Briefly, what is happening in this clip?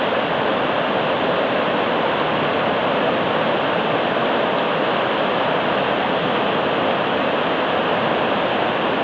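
River rapids rushing steadily over a shallow cobble riffle.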